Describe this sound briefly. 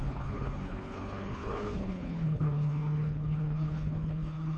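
1994 Mazda Miata's engine, heard from inside the cabin, pulling hard on track.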